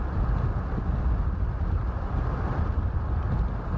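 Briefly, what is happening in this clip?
Steady road and wind noise of a car driving at speed, heard from inside the cabin.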